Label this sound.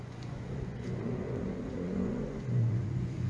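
car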